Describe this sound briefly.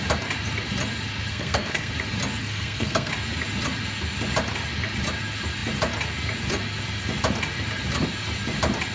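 Eye drop bottle filling and capping machine running.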